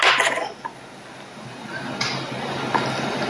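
A quick run of four sharp clicks about half a second in, from keys on a laptop being pressed.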